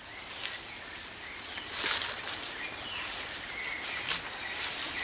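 Tropical forest ambience: a steady high hiss with faint short chirps, broken by brief rustles and clicks, the loudest rustle about two seconds in.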